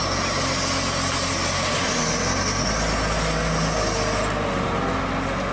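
Volvo wheel loader's diesel engine running steadily as it holds its bucket raised over a truck trailer and tips it, with a high whine over it that stops about four seconds in.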